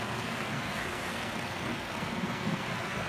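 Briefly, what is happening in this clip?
HO scale model train running along the track: a steady rushing noise of its wheels rolling on the rails.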